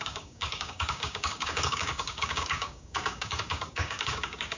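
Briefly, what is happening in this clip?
Fast, continuous touch typing on a compact mechanical keyboard with Cherry MX Brown switches, a quiet, rapid patter of key presses.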